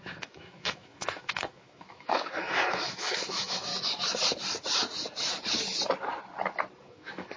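Clothes iron pressed and slid back and forth over transfer paper on a cotton T-shirt: a rubbing, papery scraping that runs for about four seconds, starting about two seconds in. A few sharp clicks and taps come before it and a few more after.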